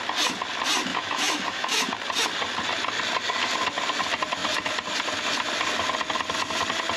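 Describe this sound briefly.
Motorized drain-cleaning machine (drain snake) running as it works a grease-clogged kitchen drain line.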